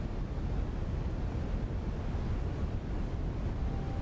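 Loud, steady low rumbling noise, like wind buffeting a microphone, with a faint steady tone coming in near the end.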